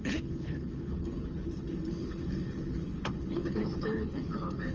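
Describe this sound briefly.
Steady low rumble inside the cabin of a Boeing 747-8 rolling out on the runway after landing and turning off to taxi, with its engines at low thrust and a steady low hum.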